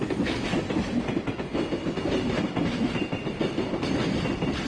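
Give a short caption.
Freight train's container flat wagons rolling steadily past, wheels clattering over the rail joints in a continuous run of clicks.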